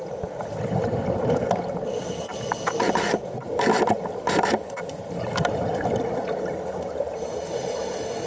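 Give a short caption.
Underwater sound picked up by a camera near scuba divers: a steady watery hum.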